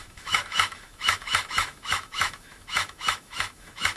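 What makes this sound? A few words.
airsoft gun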